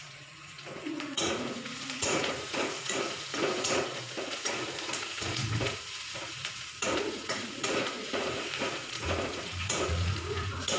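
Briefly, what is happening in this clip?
Chopped onions sizzling as they fry in oil in a kadai, with a spatula scraping and knocking against the pan as they are stirred.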